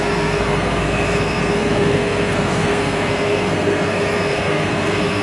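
Steady machine hum of a CNC wheel repair lathe running, with a constant mid-pitched tone and a faint high-pitched tone that repeats about once a second.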